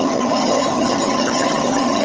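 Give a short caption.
Aquarium filter pump running steadily: a constant hum with the sound of moving water.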